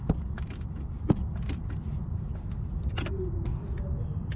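Hand tools clinking against metal engine parts: a socket and ratchet being fitted onto the 10 mm thermostat housing bolts. There are a few separate sharp clicks, the loudest about a second in, over a steady low rumble.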